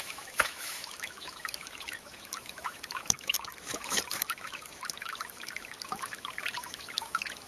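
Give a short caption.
Shallow stream trickling and babbling over sand and pebbles.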